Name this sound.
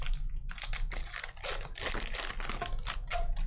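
pack wrapper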